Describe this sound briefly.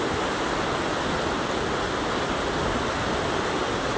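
Whitewater rapids on the Shoshone River rushing steadily, a pretty loud, even wash of water noise.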